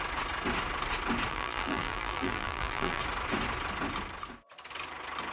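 Tractor engine running with a steady chugging beat about twice a second. It cuts out about four and a half seconds in and comes back quieter and smoother.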